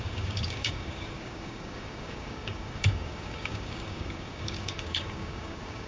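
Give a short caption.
Hands handling the metal needles and fabric of a circular sock knitting machine.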